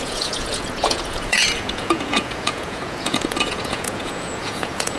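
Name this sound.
water pouring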